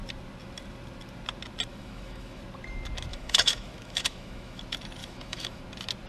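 Light metallic clicks and clinks of a Ducati Monster 620 wet clutch's pressure plate being worked by hand onto the clutch basket and plate stack, with a short run of louder clinks about three seconds in.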